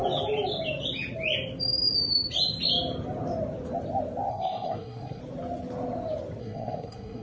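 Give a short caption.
Spotted dove cooing repeatedly in low, rounded phrases.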